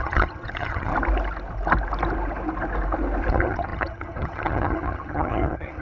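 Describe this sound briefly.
River water splashing and rushing against a plastic kayak's hull, heard close up from a camera on the bow, with many short irregular splashes over a steady low rumble.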